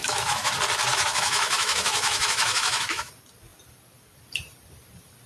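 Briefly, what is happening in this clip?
Plastic gold pan shaken under water in a tub of paydirt.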